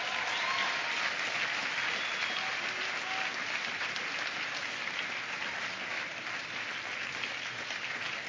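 Audience applauding steadily, a dense even clapping that eases slightly toward the end.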